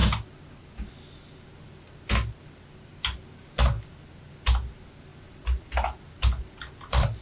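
Computer keyboard keys tapped one at a time: about ten separate keystrokes at an irregular, unhurried pace, the loudest one near the end.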